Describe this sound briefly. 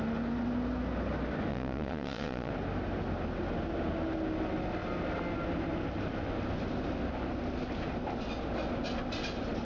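Jelcz 120M/2 LPG city bus heard from inside the passenger cabin: a steady engine drone and road rumble.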